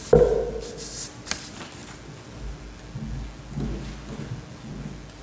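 A single sharp thump on the wooden lectern, picked up close by its microphone about a third of a second in, with a brief ringing tail. It is followed by faint rustling and a couple of small clicks as the lectern is left, over a faint steady hum of the sound system.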